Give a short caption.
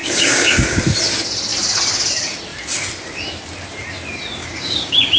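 Birds chirping and singing outdoors, many short calls and quick trills from more than one bird.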